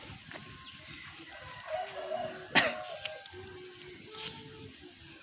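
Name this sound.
rooster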